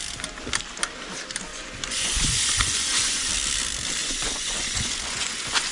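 Mountain bike's rear freehub ticking as the bike coasts, with scattered clicks and knocks from the bike on the dirt trail. About one and a half seconds in, the tyre and trail noise rises to a steady rush.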